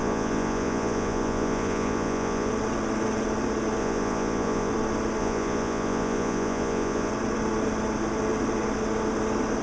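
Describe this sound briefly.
Steady mechanical whirr of a home-movie film projector running.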